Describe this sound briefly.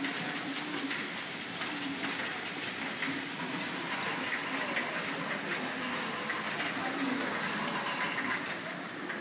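Automatic bottle filling and capping machine running: a steady mechanical hiss and clatter with many small, quick clicks and knocks.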